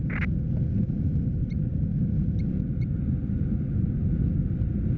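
Steady low rush of airflow buffeting the microphone of a camera mounted on a hang glider in flight, with a few faint short high chirps in it.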